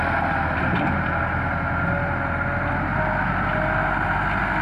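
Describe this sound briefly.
Massey Ferguson 375 tractor's four-cylinder diesel engine running under load while dragging a rear leveller through tilled soil.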